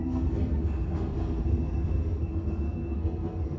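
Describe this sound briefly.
Interior running sound of a Hankai Tramway streetcar with nose-suspended (吊り掛け) traction motors: a steady motor-and-gear hum over a heavy low rumble, with the wheels clicking over rail joints.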